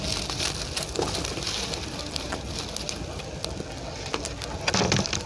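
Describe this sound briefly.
Wood fire crackling under a tawa.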